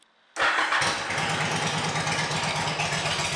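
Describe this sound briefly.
A few faint clicks.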